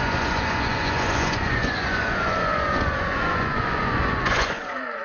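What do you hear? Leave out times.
RC FPV model plane's motor and propeller whining over a steady rush of wind on the onboard camera's microphone.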